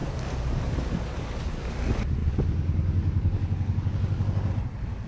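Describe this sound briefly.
Low engine rumble and rushing noise of heavy vehicles ploughing through deep snow, breaking off abruptly at several cuts between clips.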